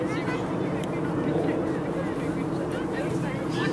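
A steady low drone of a running engine or machine, with short distant shouted calls of voices over it.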